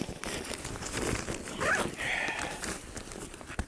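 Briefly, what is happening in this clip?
Backpack zipper being worked and the pack's nylon fabric rustling as hands rummage through the lid pocket, in short uneven scrapes and swishes.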